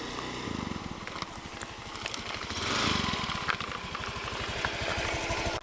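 Motorbike engine running under way, with a fast, even low pulse and rushing road and wind noise. It swells a little midway and cuts off suddenly near the end.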